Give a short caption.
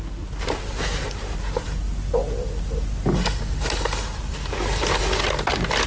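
Soft rustling of robes and of a sheet of paper being handled, with scattered light clicks and knocks over a faint low hum.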